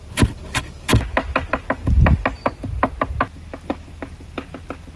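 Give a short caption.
Kitchen knife chopping fresh greens on a wooden cutting board: a rapid, uneven run of sharp knocks.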